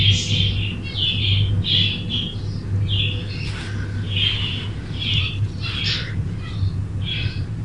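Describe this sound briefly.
Lutino budgerigar chirping over and over.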